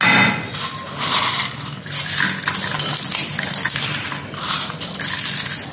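Crisp farsan being tipped from a bowl onto the chaat and turned in with a steel spoon: a knock about a quarter second in, then light, uneven crackling and rustling of the dry fried mix.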